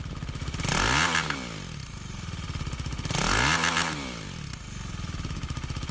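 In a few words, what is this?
motorcycle engine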